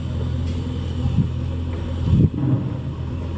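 An engine running steadily with a low drone, with a brief louder low thump about two and a half seconds in.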